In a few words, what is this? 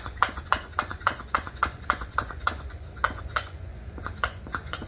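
vacuum pump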